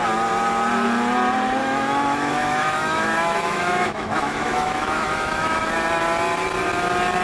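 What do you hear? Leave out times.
Datsun 240Z race car's straight-six engine heard from inside the cockpit, pulling hard up through the gears. The pitch climbs in each gear.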